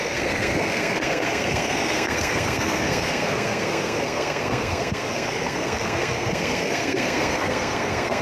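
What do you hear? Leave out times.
Steady rush of sea waves washing among the rocks of a boulder shore, with a few faint scattered clicks.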